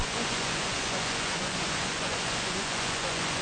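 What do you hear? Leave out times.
Wide-FM radio receiver (Airspy HF+ software-defined radio) tuned to a weak or empty FM broadcast channel.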